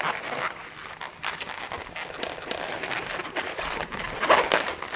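Purple latex modelling balloon rubbing and squeaking in the hands as it is twisted into a loop twist: an irregular run of rubbery crackles and creaks, loudest about four and a half seconds in.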